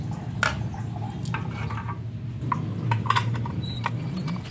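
Plastic muffler tip cover being handled and fitted onto a scooter's exhaust: scattered light clicks and taps of plastic against the metal muffler, over a steady low hum.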